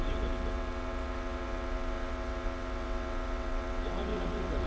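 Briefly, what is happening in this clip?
Steady electrical mains hum, a low drone with a ladder of steady higher tones above it, running under the audio.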